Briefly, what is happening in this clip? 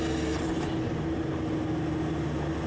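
Caterpillar tracked excavator's diesel engine running steadily with a constant engine and hydraulic tone while the bucket pushes and levels loose soil.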